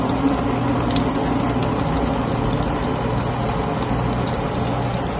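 Water pouring from a plastic watering can through an orchid pot of bark and sphagnum moss and draining out the bottom into a plastic bucket: a steady trickle with many small splashes.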